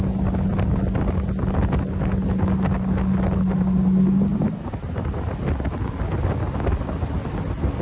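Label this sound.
boat engine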